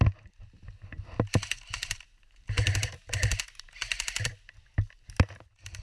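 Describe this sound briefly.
Airsoft guns firing on full auto.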